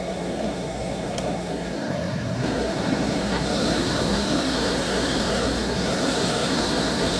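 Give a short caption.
Bench grinder running with a wire wheel, a rusty ball-peen hammer head pressed against it so that the wire brushing on the steel comes and goes as a high hiss over the steady motor hum, cleaning the rust off the head.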